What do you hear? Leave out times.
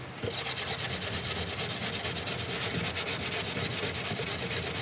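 180-grit sandpaper on a hand block rubbed quickly back and forth over dried body filler on a classic Mini's rear body panel.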